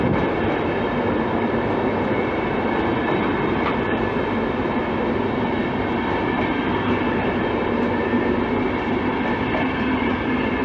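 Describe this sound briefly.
Double-deck passenger coaches of a departing InterCity train rolling past.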